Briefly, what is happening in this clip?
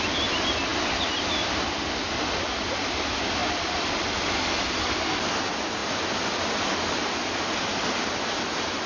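The Krimml Waterfalls, a 380-metre alpine waterfall, give a loud, steady rush of falling water.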